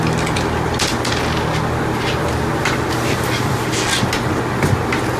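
A corgi chewing kibble taken from a hand: a few faint, sharp crunching clicks spread over several seconds, over a low steady hum.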